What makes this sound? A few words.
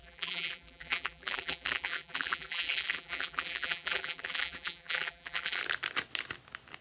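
plastic bag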